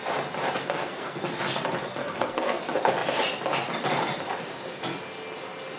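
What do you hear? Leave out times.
Palette knife scraping and tapping against a palette while mixing oil paint: a run of short metallic scrapes and clicks.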